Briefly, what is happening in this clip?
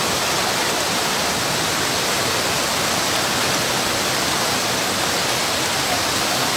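Flash-flood water rushing past in a fast, muddy torrent: a steady, even rushing noise.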